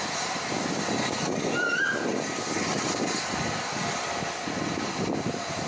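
Wind buffeting the microphone in irregular low gusts, with one short rising chirp about two seconds in.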